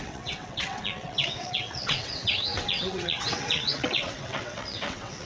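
A bird calling a fast series of short, high chirps that each slide down in pitch, going for about four seconds, faint over low background noise.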